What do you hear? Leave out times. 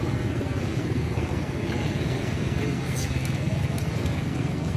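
A motor engine running steadily, a continuous low drone.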